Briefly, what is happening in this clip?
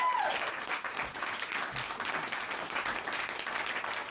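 Crowd cheering and applause.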